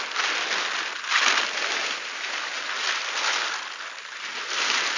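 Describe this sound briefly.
Large plastic tarp rustling and crackling in uneven waves as it is hauled over a camper.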